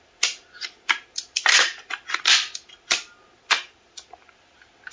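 Separate sharp clicks and knocks of an airsoft Vz61 Scorpion's lower assembly being slid and pressed into its upper receiver, about eight in all, the loudest a little under two seconds in and at two and a half seconds.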